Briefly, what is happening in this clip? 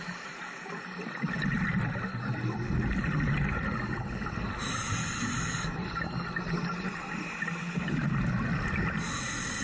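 Scuba diver breathing through a regulator underwater. Each breath is a short hiss on the inhale.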